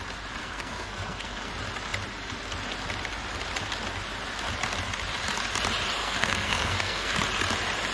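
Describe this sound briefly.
HO-scale model trains rolling on KATO Unitrack viaduct track: a steady rushing rattle of metal wheels on the rails.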